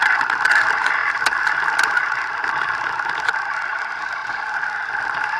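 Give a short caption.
Thunder Tiger 1/8-scale RC buggy's motor running at speed, close to the car-mounted camera.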